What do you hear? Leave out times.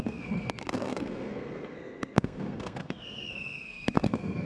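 Mascletà firecrackers going off over and over in quick succession, sharp bangs high in the air.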